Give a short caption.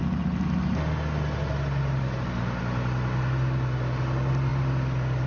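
Heavy diesel engines of a dump truck and road machinery running, their pitch rising and falling as they rev.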